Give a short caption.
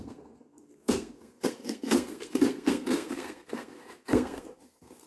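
Cardboard shipping box being opened by hand: a knife scraping through the packing tape, flaps pulled back, and brown packing paper rustled and crumpled. It comes in irregular bursts of scraping, crinkling and light knocks.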